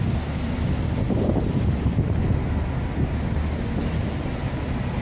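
Downtown street traffic: a steady low rumble of cars and a city bus moving through an intersection.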